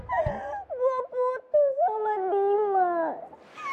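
A young woman crying aloud in high-pitched wails: several short cries, then one drawn out for over a second that falls in pitch and breaks off near the end.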